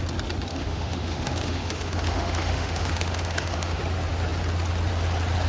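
A large flock of racing pigeons flapping their wings as they take off and circle, with many sharp irregular wing claps. A steady low hum runs underneath.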